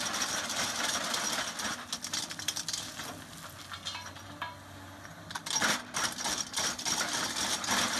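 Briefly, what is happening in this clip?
Antraquip AQ-4 hydraulic rock grinder's rotating cutter drums grinding into hard limestone: a dense crackling and rattling of breaking rock over the steady drone of the Komatsu PC360 excavator's diesel engine and hydraulics.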